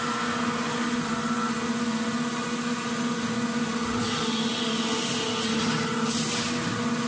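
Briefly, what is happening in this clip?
Motorcycle assembly-line noise.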